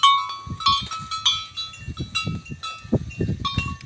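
Water buffalo neck bells clanking irregularly, several short ringing strikes a second, as the animals move their heads while grazing. Low rustling runs beneath.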